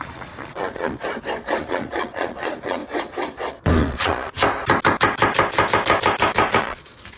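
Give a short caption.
A run of kitchen sounds.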